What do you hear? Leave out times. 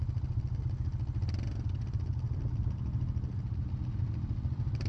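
ATV engine running at a steady throttle as the quad is ridden over a muddy trail, with a constant low drone. Short bursts of hiss come over it a few times.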